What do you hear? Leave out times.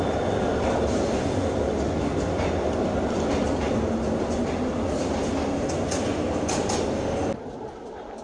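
Glasgow Subway train running at the platform: rumble and wheel noise with a motor whine that glides upward, growing louder through most of the stretch.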